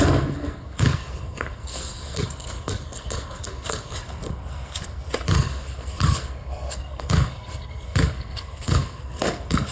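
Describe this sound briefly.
Basketball bouncing on a wet concrete driveway: single bounces and short runs of dribbles, irregularly spaced.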